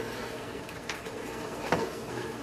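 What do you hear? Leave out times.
A spoon stirring through simmering sauce in a pan, with a few light knocks of the spoon against the pan.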